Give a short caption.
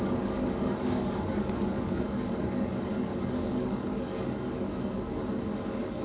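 BNSF double-stack intermodal freight train rolling past: a steady rumble with a low hum that eases slightly in level.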